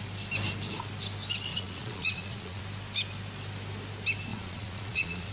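A bird calling: a quick cluster of chirps, then single short, sharp high calls about once a second, over a steady background hiss and low hum.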